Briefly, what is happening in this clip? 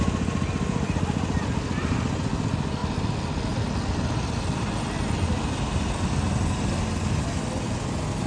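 Low engine rumble from passing vehicles, an old farm tractor among them, with people talking around.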